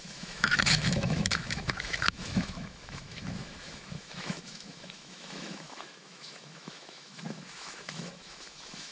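Footsteps in deep, fresh snow, soft irregular crunches. In the first two seconds a louder scuffling rush of noise stands out.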